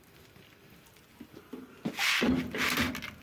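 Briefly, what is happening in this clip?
Kitchen tap running water into a cooking pot, filling it for the beans.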